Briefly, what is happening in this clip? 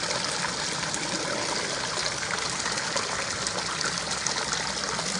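Steady trickle of running water, an even rushing hiss with a few faint ticks.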